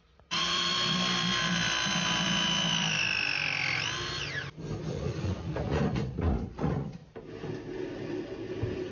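Power drill running for about four seconds, its pitch sagging slightly as it bites, then stopping abruptly. Then a run of knocks and scraping as a length of copper pipe is handled and fed through the cabinet unit.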